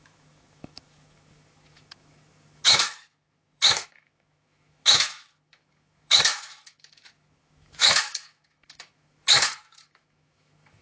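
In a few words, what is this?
airsoft rifle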